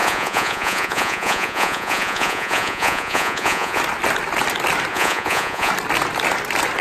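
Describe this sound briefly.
A crowd applauding: many people clapping in a steady, unbroken round.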